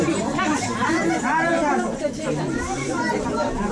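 Several people talking at once, voices overlapping in a small crowded room.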